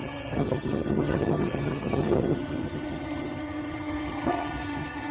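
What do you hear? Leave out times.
Electric motor and hydraulic pump of a Brokk 60 compact electric excavator running with a steady hum.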